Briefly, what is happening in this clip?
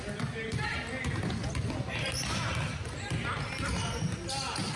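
Basketball bouncing on a hardwood gym floor during a game, with repeated sharp knocks, under a steady hubbub of players' and spectators' voices echoing in a large gym.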